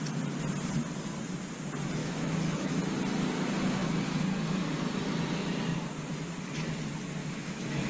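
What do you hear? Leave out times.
Steady, low rumbling background noise with a few faint clicks.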